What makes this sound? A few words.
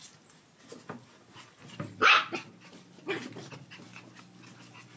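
dog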